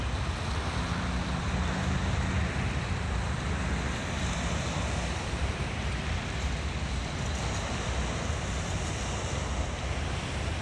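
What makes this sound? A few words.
waves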